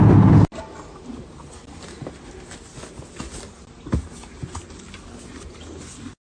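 Steady car road noise inside the cabin, cut off abruptly under half a second in. After it come faint scattered clicks and rustles with one louder tap about three and a half seconds in, then dead silence near the end.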